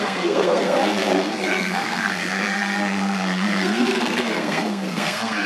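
Modified underbone racing motorcycle engines running together. One holds a steady pitch, and engines rev up and down in the later seconds.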